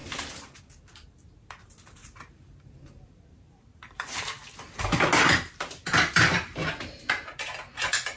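Clear plastic eyelash cases being handled: light clicks, taps and rustling. It is nearly quiet for a few seconds, then the handling noise gets busier from about three and a half seconds in.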